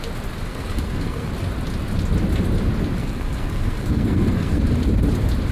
Aly., Ln., Sec., Xinyi Rd., Da’an Dist., Taipei City - Thunderstorms
Thunderstorms
Binaural recordings
Sony PCM D100+ Soundman OKM II
23 July, ~14:00